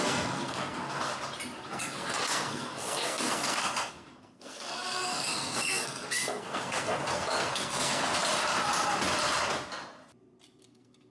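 Steel sectional garage door pushed up by hand along its tracks with the opener disengaged, its rollers and panels rumbling and rattling as it moves. The noise dips briefly about four and a half seconds in, runs on again, and stops about ten seconds in.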